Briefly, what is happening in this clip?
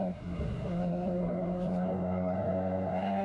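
BMW E46 M3's 3.2-litre S54 straight-six, heard from inside the cabin at full throttle and on the brakes.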